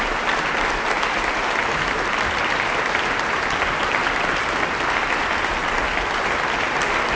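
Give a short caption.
Audience applauding steadily after a concert, with a few voices calling out over the clapping, their pitch rising briefly a few times.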